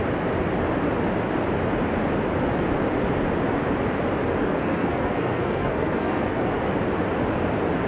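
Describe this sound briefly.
Waterfall with a heavy flow of water, rushing in a loud, unbroken wash of noise.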